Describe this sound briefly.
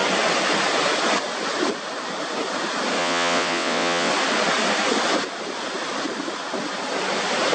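Steady rush of water pouring over the brink of Niagara Falls: a dense, even hiss with little deep rumble.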